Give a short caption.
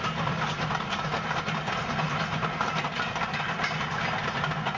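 Steam-hauled passenger train running on the rails.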